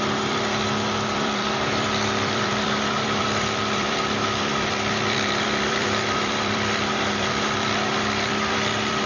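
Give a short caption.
Boat engine running steadily at speed, a constant drone with a rush of wind and water over it.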